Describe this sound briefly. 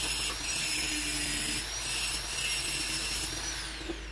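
A power tool's motor whining steadily at a high pitch.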